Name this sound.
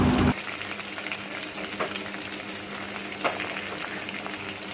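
frying food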